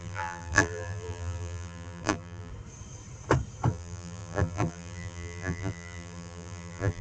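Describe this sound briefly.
Irregular clicks and knocks from the Grand Cherokee's automatic gear selector lever being moved and tapped between positions, over a low steady hum.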